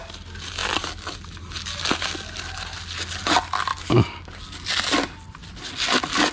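Plastic wrap crinkling in short, irregular crackles as it is pulled and crumpled off a new chrome exhaust pipe.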